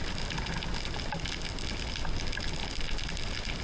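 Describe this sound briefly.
Underwater ambience: a steady crackle of many small, sharp clicks, picked up by a camera underwater over a rocky seabed.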